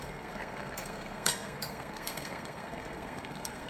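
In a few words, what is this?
spoon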